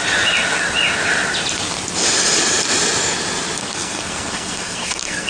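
Soft rustling of fuzzy textured yarn being worked with a metal crochet hook, with a louder rustle a little under halfway through. Faint short chirps come in two groups of three, one early and one near the end.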